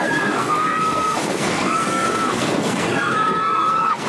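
Sledders letting out long, high-pitched cries over the steady rushing scrape of a sled sliding fast down a snow slope, with wind buffeting the microphone.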